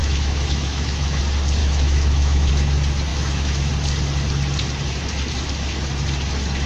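Heavy rain pouring down steadily, with scattered drop ticks and a low rumble underneath that swells a little about two seconds in.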